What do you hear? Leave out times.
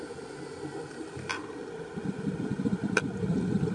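Scuba regulator breathing underwater.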